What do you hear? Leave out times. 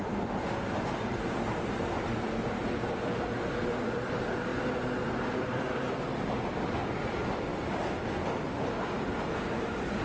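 Vintage New York City subway cars (R1–R9 'Arnines') running past through a station: steady rumble and clatter of wheels over the rail joints with faint drawn-out wheel squeal.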